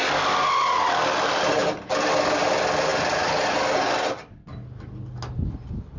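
Milwaukee Hackzall one-handed reciprocating saw running steadily as it cuts through the rusted sheet metal of a car door, with a brief break about two seconds in. It cuts off suddenly after about four and a half seconds, followed by a few light knocks as the cut pieces of metal are handled.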